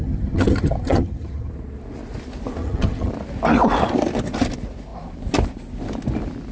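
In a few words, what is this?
vehicle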